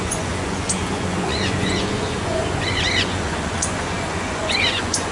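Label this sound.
bird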